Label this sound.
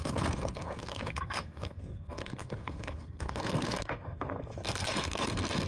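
plastic bag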